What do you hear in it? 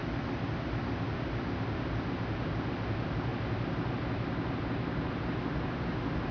Sound effects > Other
End-of-the-world environment (Ambiente do fim do mundo) no tail
This is an effect to use for: anguish, evil, bad things, shortness of breath, madness, irritation, dread, terror, cemetery, bleeding, and even the end of times.
ambiente, anguish, angustia, dor, environment, Espaco, pain, space, subterrneo, Tensao, tension, terror, underground